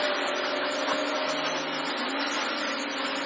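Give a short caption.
Car wash pressure-washer spray running.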